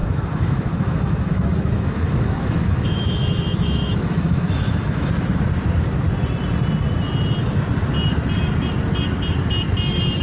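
Steady low rumble of a moving vehicle in road traffic. Short, high-pitched tones come once in the first half and then come and go repeatedly through the second half.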